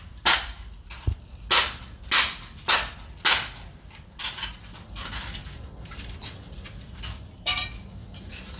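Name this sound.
drone parts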